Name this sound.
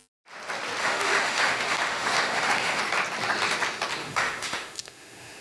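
applause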